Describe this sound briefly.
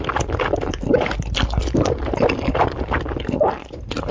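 Close-miked eating: wet chewing, slurping and smacking of sauced noodles and glazed dumplings.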